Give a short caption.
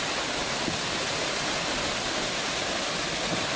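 Waterfall pouring over granite rock: a steady, unbroken rush of falling water.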